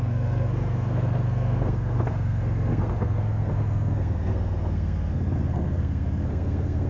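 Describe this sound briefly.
2008 Victory Vision touring motorcycle's V-twin engine running steadily under way at cruising speed, a low rumble mixed with wind rushing over a helmet-mounted camera's microphone.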